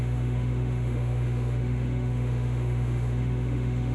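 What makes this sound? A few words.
excavator engine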